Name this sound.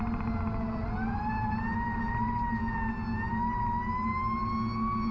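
siren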